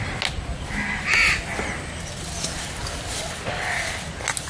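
Crows cawing a few times, with two sharp clicks, one about half a second in and one near the end, louder than the calls.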